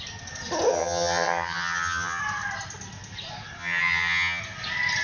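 White Hatch gamecock crowing: one long crow beginning about a second in, followed by shorter calls near the end.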